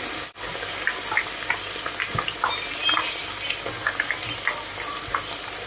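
Tod man fritters deep-frying in a pan of hot oil: a steady sizzle with scattered pops and crackles as they are turned with a wooden chopstick. The sound briefly cuts out about half a second in.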